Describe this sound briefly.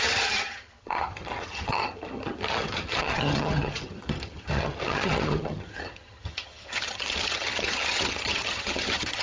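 A metal shovel scraping and clanking against a rusty steel wood stove as ash and debris are cleared out, in a series of separate short bouts.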